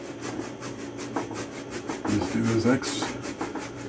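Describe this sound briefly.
A stiff 2-inch chip brush scrubbing oil paint across a canvas in rapid back-and-forth strokes, blending the sky.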